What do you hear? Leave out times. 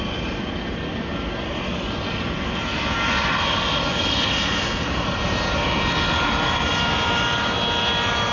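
Bombardier CRJ1000's two rear-mounted General Electric CF34 turbofans spooling up to takeoff power.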